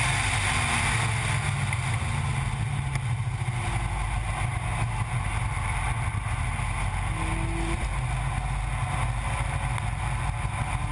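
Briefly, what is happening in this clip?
Onboard sound of a vehicle at speed on a race circuit.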